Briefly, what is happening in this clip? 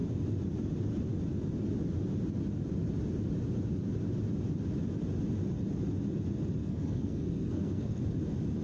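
Airliner's jet engines heard from inside the passenger cabin as the plane taxis.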